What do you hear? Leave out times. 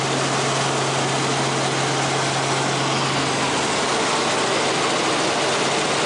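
Steady drone of a light helicopter's engine and rotor in flight, heard from inside the cabin with wind noise.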